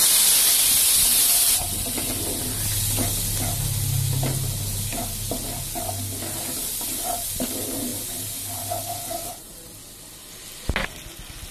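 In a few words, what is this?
frying food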